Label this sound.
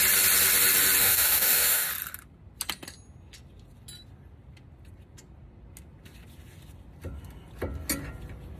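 ratchet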